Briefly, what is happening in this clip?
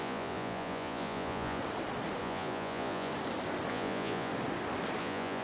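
Steady rushing of water: an even hiss with no breaks or rhythm.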